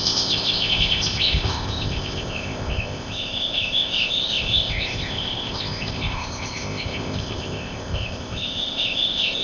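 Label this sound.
songbird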